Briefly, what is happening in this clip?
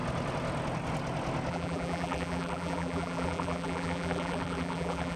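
Massey Harris 333 tractor's four-cylinder engine running steadily at idle.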